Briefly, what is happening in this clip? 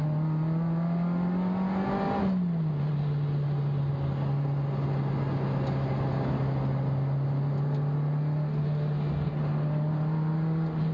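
Car engine heard from inside the cabin while lapping a race circuit: a steady drone that rises and falls gently with speed.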